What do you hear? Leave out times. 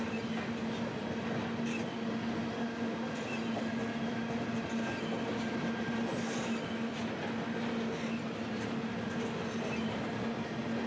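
Freight train tank cars rolling past close by: a steady rumble of steel wheels on rail with a constant droning hum running through it.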